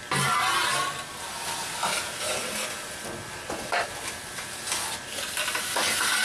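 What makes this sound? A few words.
drywall knife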